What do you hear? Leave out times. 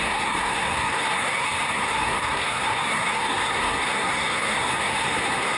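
Indy Lights race car's V8 engine running flat out at a steady pitch, under a dense, even rush of noise.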